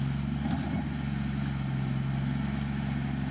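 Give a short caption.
Diesel engine of heavy earthmoving machinery running at a steady speed.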